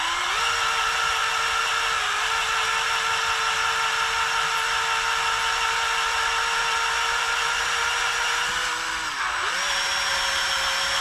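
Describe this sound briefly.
Electric drill running steadily as it bores out a stud in an excavator's exhaust manifold flange, the bit lubricated with spray.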